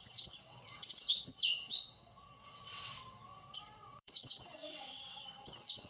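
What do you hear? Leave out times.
White-eye (pleci) twittering in rapid bursts of thin, high, sweeping chirps.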